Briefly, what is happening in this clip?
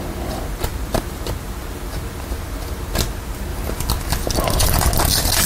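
A trading-card pack's foil wrapper being torn open by hand.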